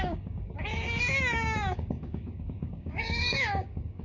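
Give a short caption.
White domestic cat meowing loudly and repeatedly: eight calls. The first is drawn out.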